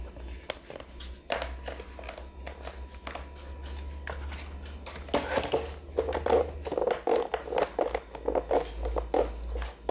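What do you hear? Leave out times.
White plastic panels of a Napolly locker cabinet being handled and fitted together.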